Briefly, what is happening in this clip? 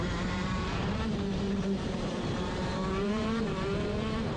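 TM KZ10C 125cc two-stroke shifter kart engine at racing speed, heard from onboard: the revs climb again and again through the gears and drop back sharply on braking and downshifts into the corners.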